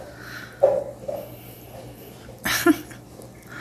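A quiet room with a low steady hum and a few soft breathy sounds: one about a second in and a sharper one near three seconds.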